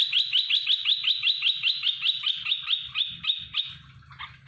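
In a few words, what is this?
bulbul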